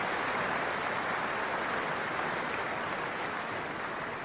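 Large crowd in an arena applauding, a steady dense clapping that starts to fade near the end.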